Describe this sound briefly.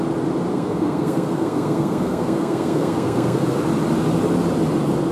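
A steady mechanical hum with an even drone from a stationary Hiroshima 1900-series tram (ex-Kyoto streetcar no. 1901) standing at the stop with its onboard equipment running.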